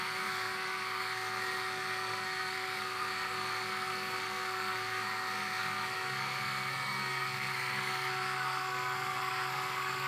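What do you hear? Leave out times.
CNC router spindle starting and running steadily at speed, a high whine with several held tones.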